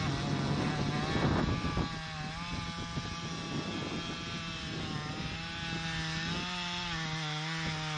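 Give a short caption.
Two-stroke chainsaw cutting into the base of a large poplar trunk. The engine is held under load.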